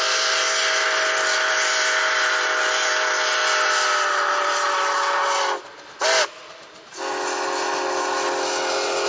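Steam locomotive's chime whistle blowing long blasts, a steady chord of several tones. It breaks off for about a second and a half just past the middle, then sounds again, its pitch stepping up slightly near the end.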